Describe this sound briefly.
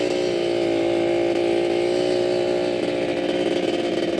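Quad (ATV) engine running under the rider in the sand, its pitch rising and falling with the throttle.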